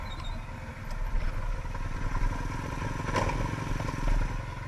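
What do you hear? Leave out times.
Arctic Cat 1000 XT quad's engine running on the move, its pitch rising and falling as the throttle is opened and eased.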